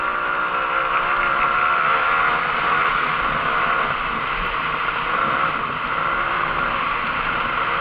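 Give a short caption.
Kawasaki KMX 125's two-stroke single-cylinder engine running under way across rough ground.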